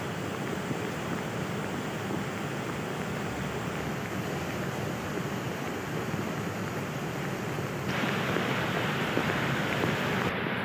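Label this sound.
floodwater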